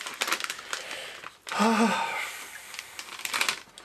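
Crinkly plastic snack packet rustling and crackling as a piece of dried fish is pulled out of it. A short voiced grunt or hum comes about two seconds in, and the crackling picks up again near the end.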